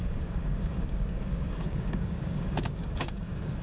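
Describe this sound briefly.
Steady low rumble of idling engines heard from inside a car stopped at a railroad grade crossing.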